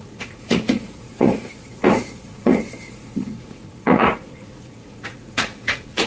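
Irregular soft knocks and slaps, about ten in all, from flour tortilla dough being handled and rolled out with a wooden rolling pin on a countertop.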